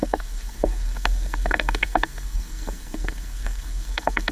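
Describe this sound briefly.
Water noise picked up through an underwater camera housing.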